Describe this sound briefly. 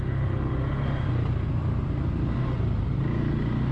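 Quad (ATV) engine running while riding a trail, its pitch rising and falling repeatedly with the throttle.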